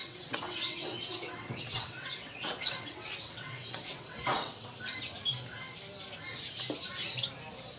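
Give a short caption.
Many small caged birds chirping and twittering continually, with scattered sharp clicks.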